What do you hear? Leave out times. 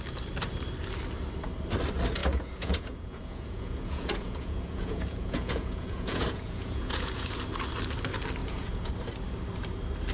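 Plastic water and soda bottles being knocked and set onto the wire shelves of a drink cooler, many irregular clunks and clicks, with plastic shrink-wrap crinkling, over a steady low hum.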